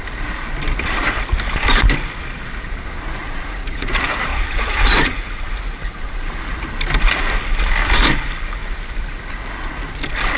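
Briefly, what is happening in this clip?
A sculling boat being rowed at a low, steady stroke rate, about 19 strokes a minute. Each stroke brings a sharp clunk of the sculls turning in their oarlocks, ten in all, over a steady hiss of water and air.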